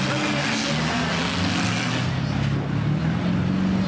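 Several demolition derby cars' engines running at once, their pitch wandering up and down as the drivers work the throttle.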